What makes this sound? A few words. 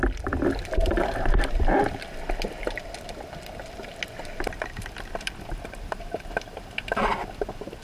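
underwater water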